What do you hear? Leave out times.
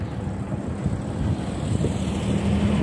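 Road travel: a vehicle's engine running steadily with wind noise on the microphone. A car passes close by and draws ahead.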